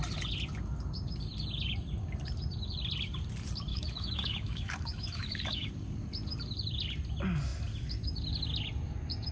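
A bird calling over and over, each call a quick run of falling chirps, repeated a little more than once a second, over a steady low rumble.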